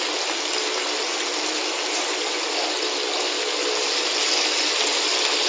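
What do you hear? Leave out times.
Breaded squid pieces deep-frying in hot oil in a small stainless steel saucepan: a steady sizzle that grows louder as more pieces are dropped into the oil, with a few light clicks.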